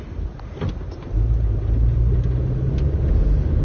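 Low, steady car rumble heard from inside the cabin, growing louder about one and a half seconds in and holding.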